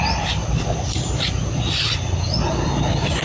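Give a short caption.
A macaque biting and chewing soft, juicy orange fruit: wet smacking and chewing clicks at an irregular pace, over a steady low rumble.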